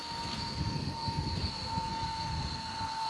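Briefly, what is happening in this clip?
De Havilland Vampire T11's single Goblin turbojet running at high power as the jet rolls past along the runway: a loud, high whine over a rough rumble, the whine sliding steadily lower in pitch as the aircraft passes and draws away.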